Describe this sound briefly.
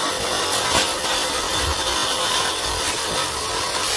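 A 1/10-scale RC crawler's electric motor and gearbox whirring steadily as the truck drives over a dirt trail.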